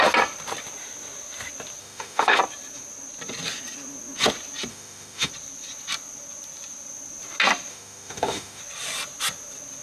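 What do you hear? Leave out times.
Wood being handled and worked by hand: scattered single knocks and clacks of wood.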